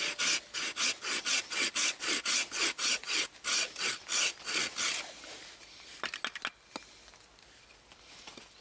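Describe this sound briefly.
Small hand saw cutting a shallow relief cut into a wooden spoon blank braced on a stump.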